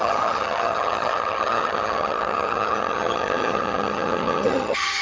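A 4x6 horizontal metal-cutting bandsaw running, its blade cutting 8 mm steel rod: a steady mechanical whine with a high ringing tone. About four and a half seconds in, the sound changes suddenly to a brighter, more ringing whine.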